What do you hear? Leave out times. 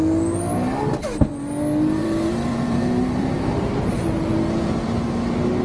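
Turbocharged Toyota Supra with a Precision 7685 turbo at 40+ psi boost, heard from inside the cabin on a full-throttle pull. The engine note climbs steadily with a high whine rising alongside.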